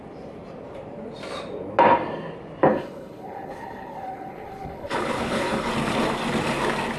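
A ceramic plate knocks sharply on a wooden board about one and a half seconds in, with a second knock about a second later. Then, from about four and a half seconds in, a hand-cranked rotary drum grater grinds hazelnuts in a steady rasp for about two and a half seconds.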